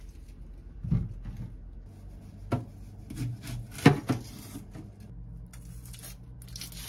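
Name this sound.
kitchen faucet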